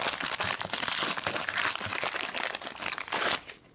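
Foil trading-card pack wrapper crinkling loudly as it is torn open and crumpled by hand, stopping suddenly about three and a half seconds in, followed by a few faint clicks.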